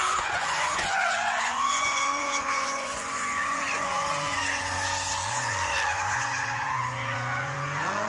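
A drifting car's engine revving hard with its tyres screeching as it slides sideways through a corner, burning rubber into smoke. The engine note dips and climbs several times mid-slide and rises again near the end.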